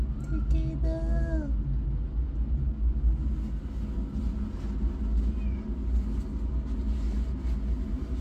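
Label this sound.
cat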